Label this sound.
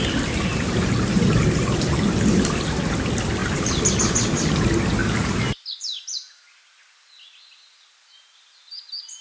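stream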